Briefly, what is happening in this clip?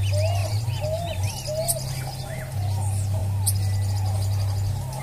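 Small songbirds calling.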